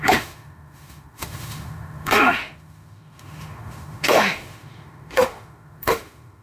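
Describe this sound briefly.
Saw-backed machete working a wooden stick.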